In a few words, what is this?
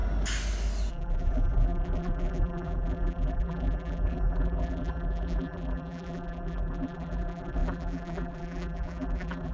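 freight train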